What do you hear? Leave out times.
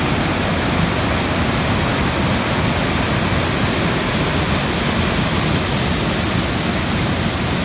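Waterfall and rapids pouring over rock: a steady, loud rush of water.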